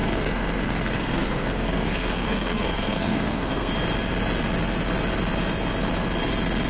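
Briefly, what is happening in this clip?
Helicopter engine and rotor noise heard from inside the cabin in level flight: a loud, even drone with a few steady whining tones, unchanging throughout.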